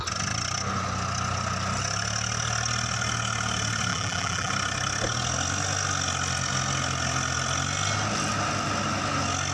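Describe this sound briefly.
Swaraj 744 FE tractor's three-cylinder diesel engine running hard under load as the tractor strains in deep paddy-field mud.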